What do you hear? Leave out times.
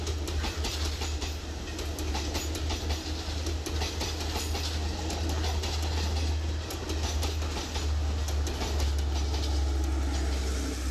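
A diesel multiple unit train passing close by. Its diesel engine drones as it approaches.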